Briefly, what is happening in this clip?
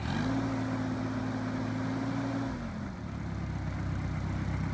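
Early-1940s Hercules ZXB four-cylinder flathead engine running at idle.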